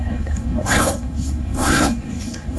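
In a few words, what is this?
rope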